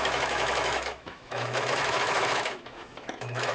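Singer ProFinish serger (overlocker) stitching a side seam in knit fabric, running at a steady speed in three spells with two short stops about a second and a half and two and a half seconds in.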